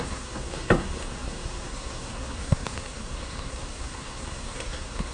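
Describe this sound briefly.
Wooden kitchen cabinet doors opening and shutting and things being handled, knocking and clattering.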